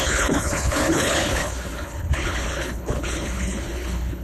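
Traxxas TRX-4 RC crawler truck driving through wet, slushy snow: a steady hiss that is louder in the first two seconds and then eases, with a few short knocks.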